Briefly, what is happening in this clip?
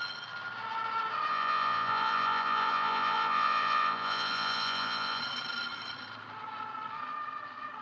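A closing-time siren sounding from an office or factory building: several steady tones blaring together, shifting in pitch now and then.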